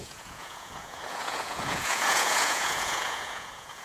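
Wind rushing over the microphone of a camera carried down a ski slope, together with the hiss of sliding over packed snow. It swells about two seconds in and eases off near the end.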